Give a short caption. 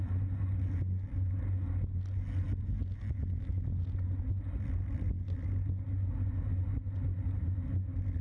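Steady low wind rumble buffeting the microphone of a camera mounted on a road bicycle riding in a race pack at about 20 mph.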